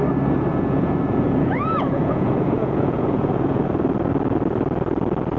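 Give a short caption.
Steady drone of a small aircraft's engine and airflow, heard inside the cabin in flight just after take-off.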